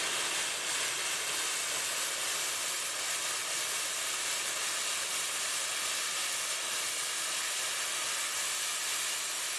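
Steam blowing off from a fired-up steam engine's boiler in a steady, unbroken hiss.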